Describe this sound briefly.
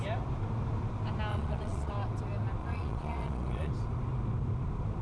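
Steady road and engine noise inside a moving car's cabin, a deep continuous rumble.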